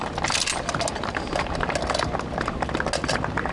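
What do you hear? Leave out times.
Many irregular, overlapping metallic clicks and clacks as a row of bipod-mounted light machine guns are handled and assembled by hand.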